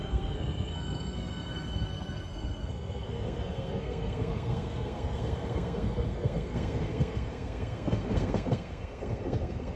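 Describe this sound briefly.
Siemens Nexas electric suburban train running through the station.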